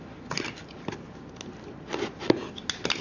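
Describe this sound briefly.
A taped cardboard shipping box being opened and unpacked by hand: cardboard, packing tape and bubble wrap rustling and crinkling in irregular bursts, with sharp clicks and taps.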